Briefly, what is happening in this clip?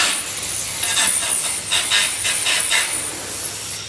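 Flux-cored arc welding.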